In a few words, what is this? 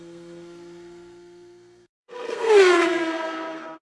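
race car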